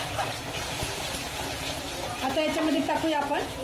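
A metal spatula stirring and scraping chopped onion and tomato around a kadhai as they fry, with a light sizzle and small clicks of the spatula against the pan.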